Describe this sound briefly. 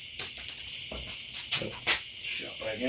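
Marlin 1894C lever-action rifle being cycled by hand with factory .38 cartridges in the tube magazine: a scattered series of metallic clicks and clacks from the lever, bolt and carrier.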